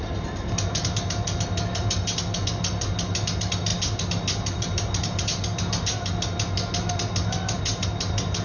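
EMD HGMU-30R diesel locomotive standing at idle with a low steady rumble; from about half a second in, a rapid, even mechanical ticking runs over it.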